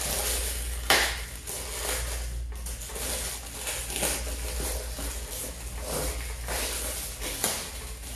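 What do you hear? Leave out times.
A shipping package being cut open with scissors and its wrapping pulled apart: a run of irregular crinkling and rustling with a few sharper snaps and cracks.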